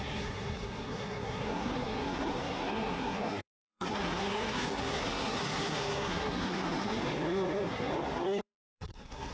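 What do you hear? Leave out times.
Fast road vehicles' engines revving hard through a corner as they pass one after another, the pitch climbing and falling with the throttle and gear changes. The sound is cut into six short clips, each ending in an abrupt drop to silence.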